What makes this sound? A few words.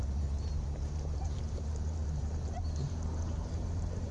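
hum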